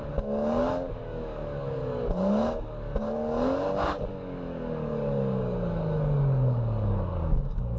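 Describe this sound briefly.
BMW 340i's 3.0-litre twin-turbo inline-six idling at the exhaust tips.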